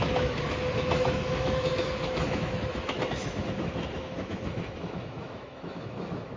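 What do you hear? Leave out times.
JR 213 series electric train passing: it draws near, wheels clacking over the rail joints, with a motor whine that rises in pitch.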